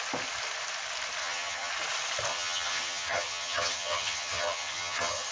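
Chunks of pork loin, onion and mushrooms sizzling steadily in a large frying pan while a wooden spoon stirs them, scraping and knocking against the pan several times, loudest about three and five seconds in.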